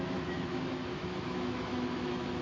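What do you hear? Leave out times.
Inside a Siemens S70 light rail car running and slowing into a station: steady rumble of the wheels on the rails, with an electric motor whine that slowly falls in pitch.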